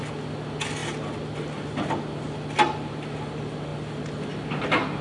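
Steam locomotive standing with steam up, giving a steady low hum, with a few sharp clicks and knocks; the loudest comes near the end.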